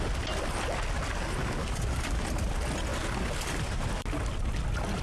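Strong, gusty wind buffeting the microphone, over choppy lake water splashing against a moored sailboat's hull. The sound drops out for an instant about four seconds in.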